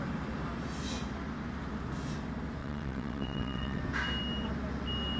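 Road-paving machinery running, with a tandem drum asphalt roller passing close and giving a steady low engine drone. From about halfway through, a high reversing alarm beeps at a steady pitch, each beep about half a second long and a little faster than once a second.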